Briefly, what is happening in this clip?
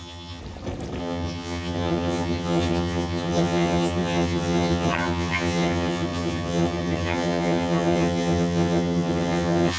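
Chicken curry gravy bubbling as it simmers in a pan.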